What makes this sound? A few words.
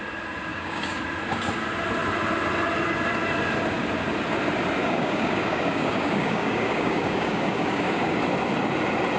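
train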